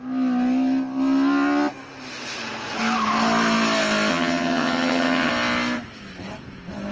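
VW Polo slalom car's small four-cylinder engine, 1.3 litres at most, revving hard under full throttle. It drops off sharply about one and a half seconds in, then pulls hard again for about three seconds as the car passes close, with tyre squeal from the sliding tyres. The engine lets off again near the end and picks up once more.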